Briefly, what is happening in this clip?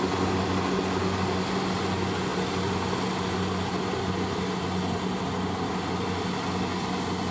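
Kubota crawler combine harvester's diesel engine running steadily under load while it cuts and threshes rice, with a pulsing low throb.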